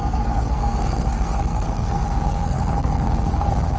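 Inside a MAZ 203.065 city bus on the move: the steady drone of its engine and road rumble, with a constant high whine running over it.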